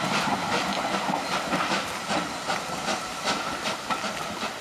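Railway coaches rolling slowly away over the track: irregular sharp clicks and knocks of steel wheels over rail joints and points, over a steady hiss.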